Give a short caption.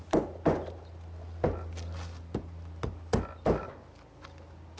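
Irregular sharp knocks and taps from hand work on a tile roof, about a dozen scattered through the stretch.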